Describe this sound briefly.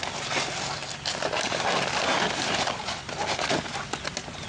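Irregular crackling and rustling, with many sharp clicks at uneven intervals.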